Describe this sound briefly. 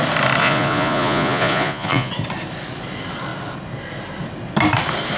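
Hand-cranked drum carder turning, its wire-toothed drums combing through wool fleece.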